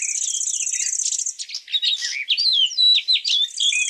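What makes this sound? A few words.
insect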